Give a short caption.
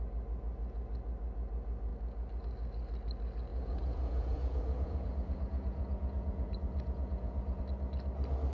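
Railcar running.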